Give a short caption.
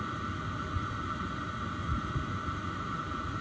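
Chinese diesel heater running, its combustion exhaust giving a steady low rumble at the outlet.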